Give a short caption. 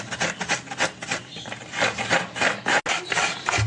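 Fresh coconut half being scraped against the serrated steel blade of a hand coconut grater, a fast run of rasping strokes as the white flesh is shredded off.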